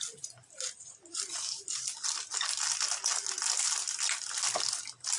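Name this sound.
herbs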